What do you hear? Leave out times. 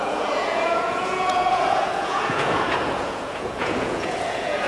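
Kickboxing strikes landing: gloved punches and kicks make a string of sharp slaps and thuds at irregular moments, over voices shouting, with the echo of a large hall.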